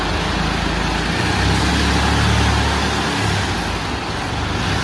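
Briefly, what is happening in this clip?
Godrej forklift's engine running as it drives carrying a stack of plywood sheets, its low rumble rising and falling.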